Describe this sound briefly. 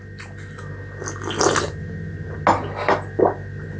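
Close-up mouth sounds of eating and drinking.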